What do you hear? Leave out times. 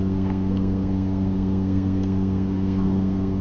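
Computer mouse clicks and a few keyboard keystrokes, scattered and irregular, over a steady low electrical hum.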